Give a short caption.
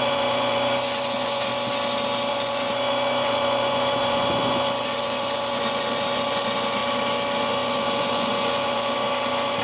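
Cutting torch cutting through the steel side of a front end loader bucket.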